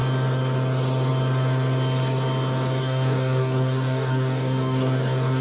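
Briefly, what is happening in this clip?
Backpack power fertilizer spreader's small two-stroke engine running steadily, a constant drone that holds one pitch with a strong low hum.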